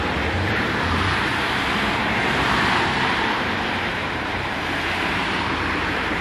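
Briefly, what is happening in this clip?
Road traffic.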